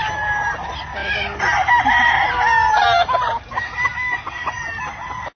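Several gamefowl roosters crowing over one another, long drawn-out crows overlapping with clucking. The sound cuts off abruptly near the end.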